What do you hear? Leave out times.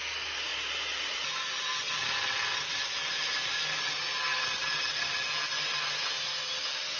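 Electric power tools grinding and sanding steel, in several short segments, each with a steady running motor whine over the rasp of metal being worked.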